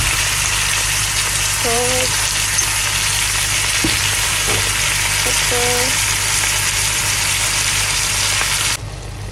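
Raw chicken pieces sizzling in hot oil in a pot on top of sautéed onion and ginger: a steady frying hiss. There is a thump at the start as the chicken goes in, and the sizzle cuts off abruptly near the end.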